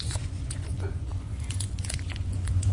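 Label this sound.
snack wrapper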